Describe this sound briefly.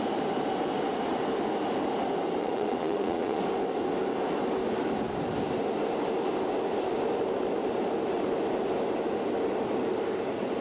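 Kintetsu limited express train running through an underground station without stopping.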